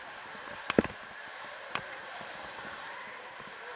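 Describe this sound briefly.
Electric dirt bike riding over a bumpy dirt track: a steady hiss of tyres and moving air, broken by three sharp knocks and rattles from the bike.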